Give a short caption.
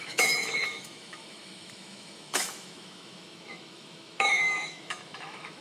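Steel slitter blades and spacer rings clinking and ringing against each other and the arbor shaft as they are handled by hand on a slitting machine. The sharp metal knocks are scattered.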